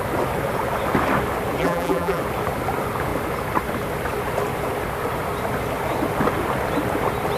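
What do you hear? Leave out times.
Small waves lapping and splashing at the shoreline, a steady wash dotted with small splashes, over a faint steady low hum.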